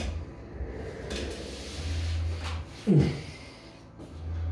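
Rustling and movement as a person gets up from a mesh office chair and steps over to a pull-up bar, with a short, loud sound falling in pitch about two and a half seconds in.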